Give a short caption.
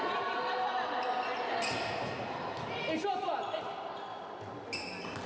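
A handball bouncing and knocking on a wooden sports-hall floor during play, with players and spectators calling out, echoing in a large hall.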